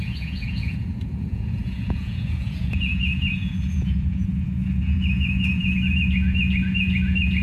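A songbird singing short runs of quick, repeated chirps, several phrases in a row, over a steady low rumble that grows slightly louder.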